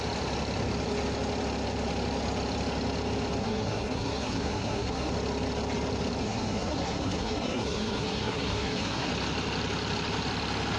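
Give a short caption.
Diesel tractor engines running steadily, one pushing wet clay with a front blade and one turning a long drive shaft from its wheel hub to power a clay mixer.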